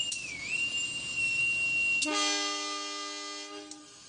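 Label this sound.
train horn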